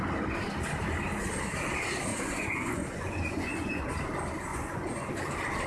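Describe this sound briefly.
Freight train of tank cars and loaded centerbeam flatcars rolling past close by: a steady rumble of wheels on rail.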